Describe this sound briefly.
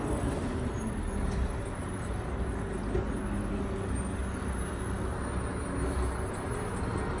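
Street traffic: motor vehicles driving past.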